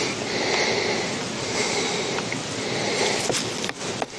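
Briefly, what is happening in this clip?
A wooden mallet knocking on a knife's spine, batoning the blade into a wooden stick.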